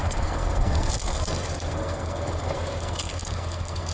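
A metal rod pushed and worked down into loose tilled soil: a few short scrapes and clicks of metal against earth and clods. Under it runs a steady low rumble, most likely the hitched tractor's engine idling.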